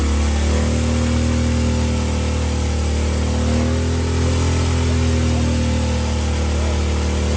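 V-twin bagger motorcycle engine held at high revs during a burnout, loud and continuous, its pitch rising and dipping a few times.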